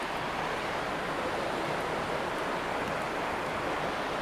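Steady, even rush of flowing river water, with no distinct splashes or other events.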